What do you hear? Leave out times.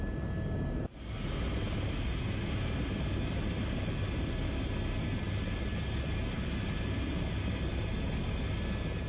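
Airbus H125 helicopter's turbine whine and rotor noise, heard from inside the cockpit.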